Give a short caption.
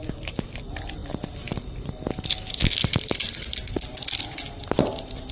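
A cat crunching dry kibble.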